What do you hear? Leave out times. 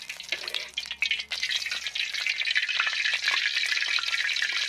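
Sliced shallots frying in hot oil in a steel wok.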